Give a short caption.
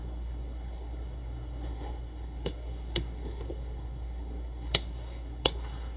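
Small screwdriver driving PCB mounting screws into a plastic radio case.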